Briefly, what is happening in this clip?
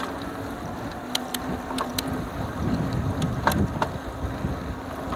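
Wind buffeting the microphone of a handlebar-mounted phone on a Lectric XP 3.0 electric bike as it picks up speed on pavement, with rolling road noise.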